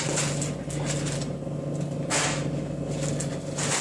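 Husky puppy playing with a foil balloon on a hard floor: a few sharp crinkly knocks and rustles as the balloon is bumped and bitten, with lighter clicks between. The loudest knocks come near the start, about halfway through and near the end.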